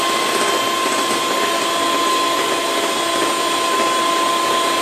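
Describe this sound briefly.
Handheld electric mixer with its beaters in a bowl of egg-and-sugar batter, running steadily at one speed with an even whine.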